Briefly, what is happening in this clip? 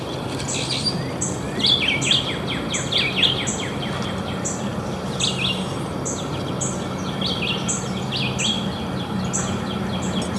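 Birds calling and singing.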